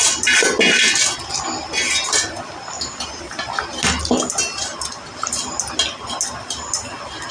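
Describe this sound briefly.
Raw basmati rice poured from a steel tumbler into a pressure cooker of boiling water and masala.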